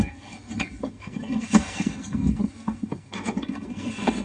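Hands working the pillar drill's table bracket onto its metal column: irregular scraping and rubbing of metal on metal, with a sharp knock at the very start and scattered light clicks.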